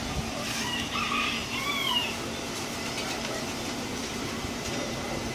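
Steady low hum over room noise, with an animal's call in the background about half a second in: a few short cries that glide up and down.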